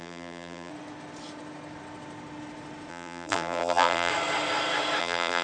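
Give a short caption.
Colchester Master 2500 lathe headstock gearing.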